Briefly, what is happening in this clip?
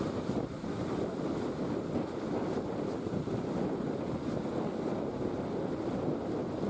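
Wind buffeting the microphone in a steady rush, over the wash of a rough, choppy sea.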